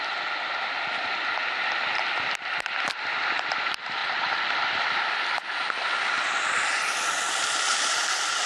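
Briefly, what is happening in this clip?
Floodwater rushing and churning through a swollen creek, a steady rush of whitewater around tree trunks.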